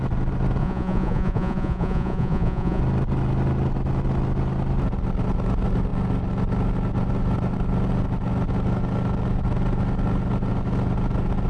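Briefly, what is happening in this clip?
Yamaha motorcycle engine running steadily under way, its note creeping up as it accelerates onto the highway.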